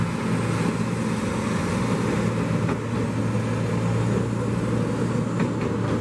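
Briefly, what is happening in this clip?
Steady diesel engine hum of a track-laying work train (sleeper gantry and flatcars) running, over a haze of road traffic noise.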